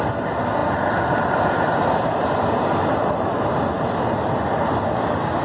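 Steady engine and road noise heard inside the cab of a large vehicle driving at highway speed.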